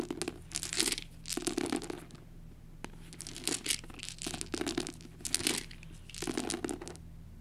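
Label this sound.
dice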